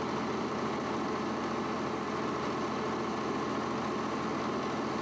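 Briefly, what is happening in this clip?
Case 1150 crawler dozer's six-cylinder Case 401B diesel engine running steadily at an even speed.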